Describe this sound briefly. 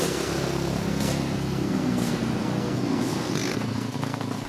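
Outlaw kart racing engines running and revving on a dirt track, the pitch rising and falling again and again as karts pass.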